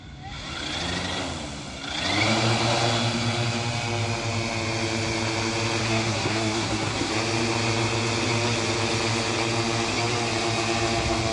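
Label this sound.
drone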